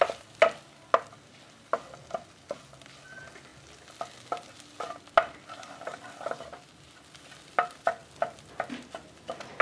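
Spatula scraping and knocking against a frying pan while stirring and breaking up scrambled eggs, with a faint sizzle of frying under it. The knocks come about two or three a second, thinning out around the middle before picking up again near the end.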